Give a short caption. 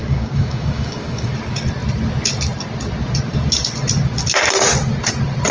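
Fingerboard tricks on a tabletop: the little deck clacking and tapping against the table over and over, with several spells of its plastic wheels rolling across the surface.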